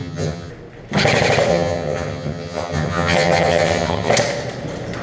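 Airsoft replica rifles firing rapid bursts of shots that echo in an empty concrete building: one burst about half a second in, and another from about two and a half seconds in.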